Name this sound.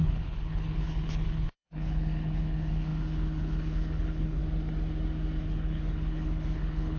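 car engine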